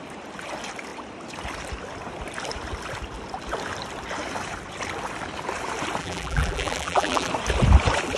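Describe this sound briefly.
Steady rush of a shallow river's current flowing over stones.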